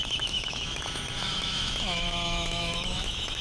United States Minor Outlying Islands - Laysan albatross soundscape ...
Laysan albatross soundscape ... Sand Island ... Midway Atoll ... laysan calls and bill clapperings ... warm ... slightly blustery morning ...